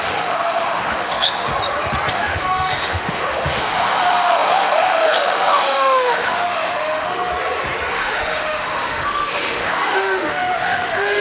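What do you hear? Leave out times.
Basketball arena game sound: steady crowd noise, with a ball dribbling on the hardwood court and sneakers squeaking as players move.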